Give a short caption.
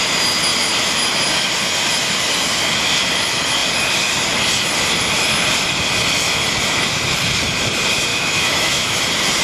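English Electric Lightning's twin Rolls-Royce Avon turbojets running at ground idle: a loud, steady jet whine over a rushing noise.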